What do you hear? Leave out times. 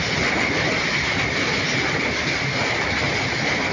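Freight train wagons rolling past on the rails, with a steady high-pitched wheel squeal over the running noise.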